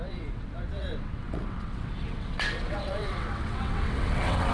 致善路二段, Dayuan Dist., Taoyuan City - Junior baseball field
Junior baseball field
Taoyuan City, Taiwan, 18 August 2017